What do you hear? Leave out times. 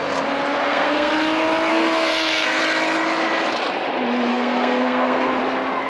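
Supercars accelerating hard past one after another, among them a Mercedes C63 AMG Black Series and a Ferrari 458 Spider, both naturally aspirated V8s. The engine notes rise and drop in pitch as the cars work through their gears, in several separate passes.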